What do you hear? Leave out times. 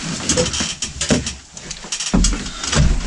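Tableware being handled at a wooden table: a spoon scraping and tapping in a plastic tub, with dishes and utensils knocking on the tabletop in irregular clicks and a few dull thumps.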